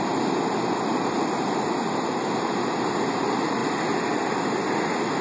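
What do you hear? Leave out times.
Big storm-surge waves breaking and washing up a sandy beach.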